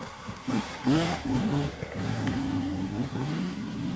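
Dirt bike engine revving, its pitch rising and falling over and over as the throttle is opened and closed.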